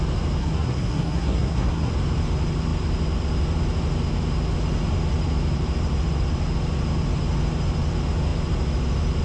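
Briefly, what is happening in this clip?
Helicopter in flight: a steady deep drone of rotor and engine, with a thin high whine above it.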